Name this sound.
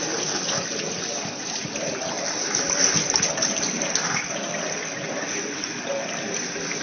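water tap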